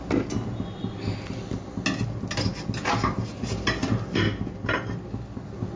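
Metal kitchen utensils and cookware clinking and knocking: a string of sharp clicks, the loudest about four seconds in.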